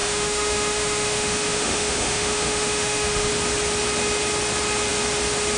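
Room tone: a steady hiss with one constant humming tone over it.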